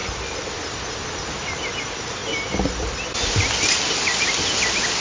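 Outdoor yard ambience with small birds chirping in short, high, quick notes, more of them in the second half, and a couple of soft low thumps about halfway through.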